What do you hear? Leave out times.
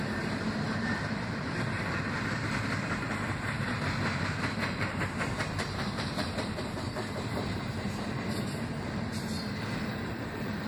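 Freight train of intermodal well cars rolling steadily past, steel wheels running on the rails.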